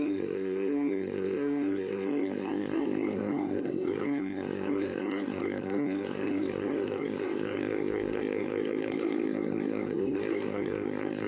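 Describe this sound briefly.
Two-stroke Vespa scooter engine of a heavily modified, tyre-laden 'extreme' Vespa running on the spot, its pitch mostly steady with an occasional dip.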